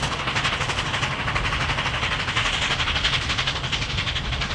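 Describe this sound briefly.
Nickel Plate Road 765, a 2-8-4 Berkshire steam locomotive, working at speed.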